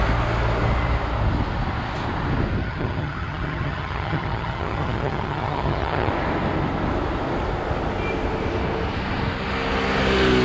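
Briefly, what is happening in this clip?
Street traffic heard while cycling: cars passing over a steady rush of noise.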